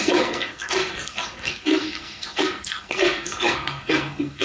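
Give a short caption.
A person chewing crunchy raw green vegetables with a mouthful of stir-fried food, with many crisp crunches and mouth sounds throughout.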